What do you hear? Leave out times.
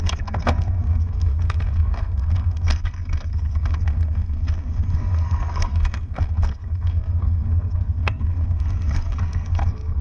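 Mountain bike riding fast over a forest dirt trail, heard from a camera mounted on the bike or rider: a loud, steady low rumble of wind and vibration on the microphone, with frequent rattles and clicks as the bike goes over roots and bumps.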